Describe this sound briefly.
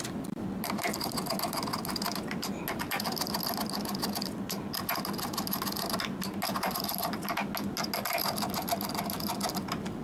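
Small metallic clicks and taps of Fender staggered tuning machines being fitted into a wooden guitar headstock.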